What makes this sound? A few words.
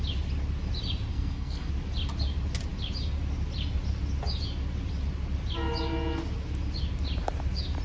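train horn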